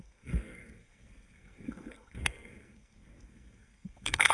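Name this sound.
water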